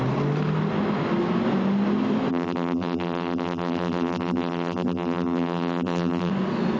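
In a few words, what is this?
bus engine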